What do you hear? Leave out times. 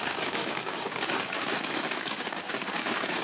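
Dense, steady crackling of a rope ladder of fireworks burning upward, many small pops merging into a continuous rain-like hiss.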